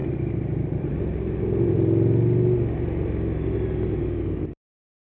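Motorcycle engine running under way, heard from the rider's position with road and wind rush. The engine gets louder and its pitch rises about two seconds in, then the sound cuts off abruptly near the end.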